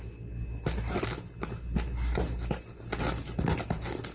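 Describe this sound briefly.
A hand kneading and squeezing a thick, sticky homemade catfish bait dough in a plastic basin, making irregular squishes and slaps as the mix is worked together.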